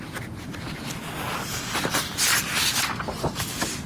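Paper pages of a paperback coloring book being turned by hand: a rustling with several sharp crackles of the paper, loudest about two and a half seconds in, dying away just before the end.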